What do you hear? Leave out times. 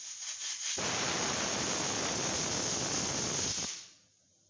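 Aluminium pressure cooker on a gas flame letting off its whistle: a soft steam hiss builds.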